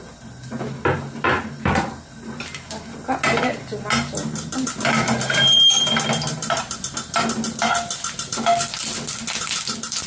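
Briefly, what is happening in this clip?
Metal cooking utensils knocking, clinking and scraping against pans on a gas hob, in repeated short strikes.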